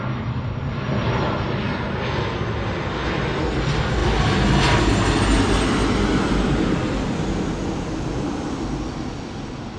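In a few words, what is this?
jet engine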